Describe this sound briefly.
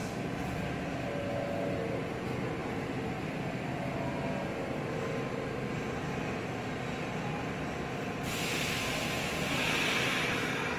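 New York City subway A train running along the far track of an underground station, a steady rumble of wheels and cars.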